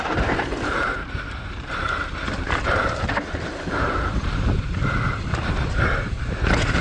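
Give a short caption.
Downhill mountain bike ridden fast down a dirt trail: tyres on loose dirt and the bike rattling and clattering over bumps and roots, over a steady rumble of wind on the microphone.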